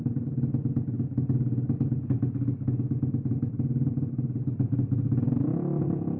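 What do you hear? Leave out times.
Yamaha Jupiter Z motorcycle's single-cylinder four-stroke engine running through a homemade exhaust made from a mosquito-repellent spray can. It idles steadily.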